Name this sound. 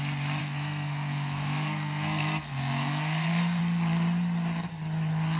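diesel engine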